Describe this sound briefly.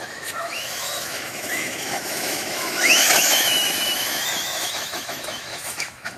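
Traxxas Rustler VXL RC truck's brushless motor whining under throttle over the hiss of its tyres on loose dirt.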